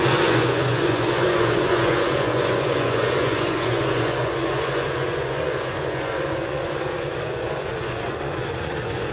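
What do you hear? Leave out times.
Dirt late model race cars' V8 engines running hard around a clay oval.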